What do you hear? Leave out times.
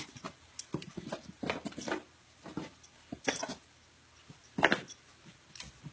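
Great Weimar puppy scrambling and pouncing on carpet: irregular thumps and scuffles of paws and body, in quick clusters with pauses between.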